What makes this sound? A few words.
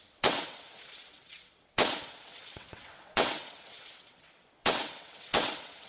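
rifle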